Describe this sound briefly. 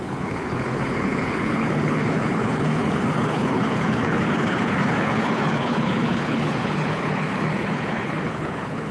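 A road vehicle passing by.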